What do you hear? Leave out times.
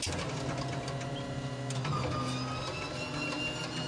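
Curtiss P-40E Warhawk's Allison V-12 engine being started.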